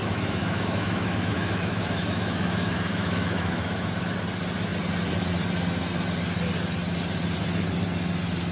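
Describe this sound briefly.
Gatra rice combine harvester running steadily while it cuts and threshes standing rice: a constant engine hum with a hiss over it.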